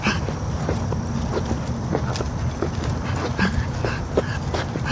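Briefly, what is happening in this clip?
Pug's paws and nails clicking and scuffing lightly on pavement as she moves along in her dog wheelchair, many small irregular taps.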